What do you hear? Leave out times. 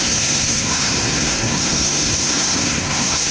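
Steady hissing of a cutting torch burning through a tugboat's steel hull plating, throwing a shower of sparks.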